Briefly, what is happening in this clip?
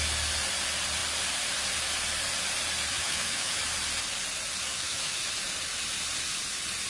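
Sandblaster nozzle blasting abrasive at small brass lighter parts to strip years of dirt.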